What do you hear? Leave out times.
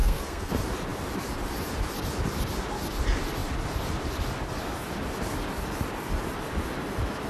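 Chalkboard duster wiping chalk off a chalkboard in quick, repeated back-and-forth strokes, a dry rubbing hiss with each pass.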